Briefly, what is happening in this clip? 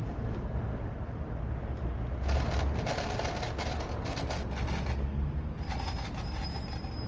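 Coins clinking and rattling in a handheld cup several times, over a steady low hum of street ambience.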